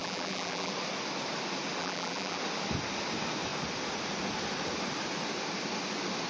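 Small waterfall on a mountain burn splashing into a rock pool: a steady rush of water, with one short low thump about two and a half seconds in.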